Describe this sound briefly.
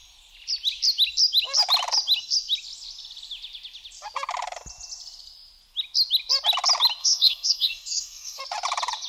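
Sandhill cranes calling.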